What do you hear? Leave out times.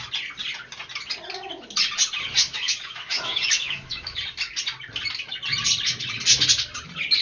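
A group of budgerigars chattering, with a continuous stream of short chirps and harsh squawks.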